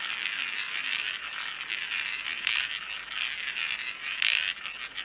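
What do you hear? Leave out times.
Roulette ball rolling around the track of a spinning roulette wheel: a continuous whir that slowly gets quieter as the ball loses speed.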